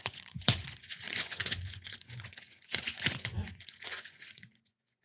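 Advent calendar door and its small packet being torn open and handled: a run of tearing and crinkling with a sharp snap about half a second in, stopping about four and a half seconds in.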